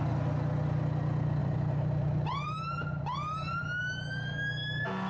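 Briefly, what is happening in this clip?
Fire trucks passing at close range: an engine running steadily.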